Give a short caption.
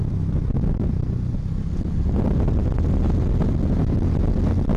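Motorcycle engine running under way, heard from the rider's seat together with rushing road and wind noise.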